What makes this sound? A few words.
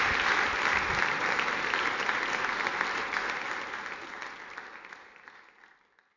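applause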